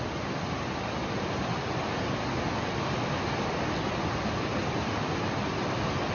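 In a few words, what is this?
waterfall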